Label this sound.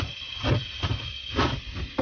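knocks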